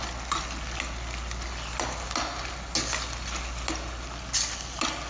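Diced chicken breast and gizzards sautéing in a stainless steel pot with a steady sizzle, while a spoon stirs them, knocking and scraping against the pot in irregular strikes about every half second.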